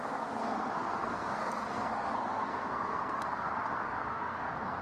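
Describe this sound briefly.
Airbus A340-300's four jet engines at go-around power: a loud, steady rushing roar as the airliner climbs away overhead.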